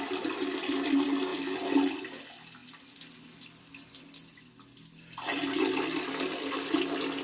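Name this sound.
urination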